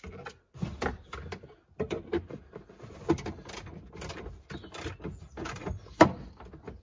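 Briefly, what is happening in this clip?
Hand socket wrench ratcheting and knocking as a seat belt anchor bolt is tightened by hand in a cramped car interior: irregular clicks and knocks of metal and plastic.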